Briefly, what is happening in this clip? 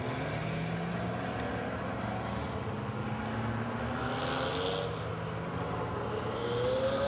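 Racing cars accelerating along a circuit straight, heard from a distance: their engines climb in pitch again and again as they change up through the gears, over a steady wash of engine and track noise. The sound cuts in abruptly and grows gradually louder.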